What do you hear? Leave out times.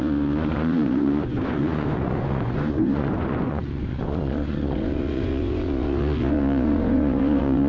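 Motocross bike engine heard onboard, revving up and falling back over and over as the rider works the throttle.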